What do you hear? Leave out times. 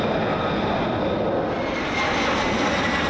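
F-35A Lightning II fighter jets' single F135 turbofan engines, loud and continuous as the jets fly low approaches.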